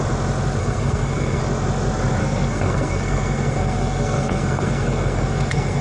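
Steady low hum of an idling engine, with a few faint ticks on top.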